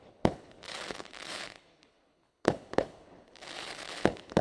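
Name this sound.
firework cake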